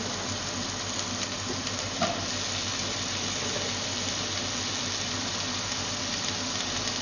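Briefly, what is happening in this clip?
Oil sizzling in a nonstick stock pot, a steady hiss that grows louder, as sliced onion and potato chunks are dropped in by hand with a few light knocks.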